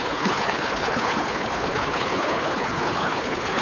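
Shallow, rocky freestone stream rushing over stones in a riffle, a steady noise of running water.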